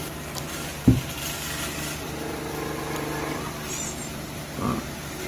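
A single sharp knock about half a second in, from handling the battery charger and its cables on a wooden table, over a low steady hum.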